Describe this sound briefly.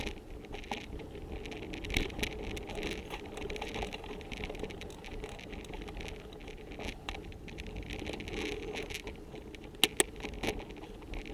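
Continuous rumble and rattle of a fast ride down a leaf-covered forest trail, picked up by a mounted action camera, with many small clicks and a few sharp knocks from bumps.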